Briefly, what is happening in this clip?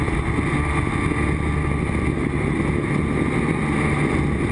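Quadcopter's electric motors and propellers buzzing as picked up by its onboard camera, with wind rushing over the microphone. The pitch steps up and down a little as the throttle changes.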